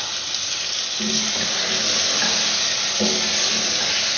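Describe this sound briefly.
Chicken and chopped tomatoes sizzling in a saucepan of masala.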